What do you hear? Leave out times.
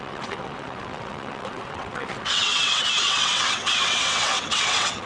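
Angle grinder with a cut-off wheel cutting steel on a truck frame.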